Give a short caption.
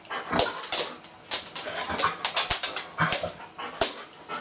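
Golden retriever whining and yipping in excitement at a fish in an aquarium.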